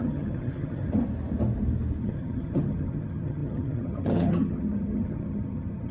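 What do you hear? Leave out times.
Shonan Monorail 5600-series suspended monorail car pulling away from a station, heard from the cab.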